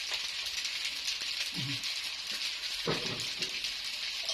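Basmati rice frying in butter and oil in a pot: a steady sizzle with fine crackling. Two brief low murmurs of a voice break in, about two and three seconds in.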